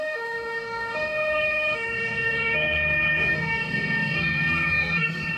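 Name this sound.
siren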